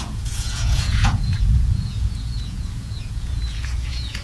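Handling noise of an orchid clump being moved about on a plastic tarp, rustling for about the first second. After that, faint small-bird chirps repeat in the background over a low steady rumble.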